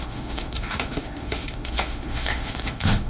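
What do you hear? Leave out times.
Baseball trading cards being handled and slid against one another: scattered light clicks and rustles.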